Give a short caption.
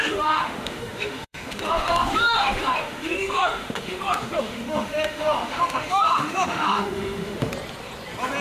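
Several men's voices calling out across a football pitch during play, unclear and overlapping.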